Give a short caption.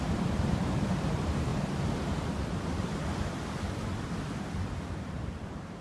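Ocean surf breaking over a shoreline of dark boulders.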